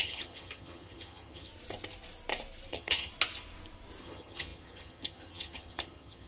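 A knife slicing a peeled banana over a steel mixer-grinder jar, with faint, irregular clicks as the blade cuts through and the pieces drop onto the chopped nuts inside.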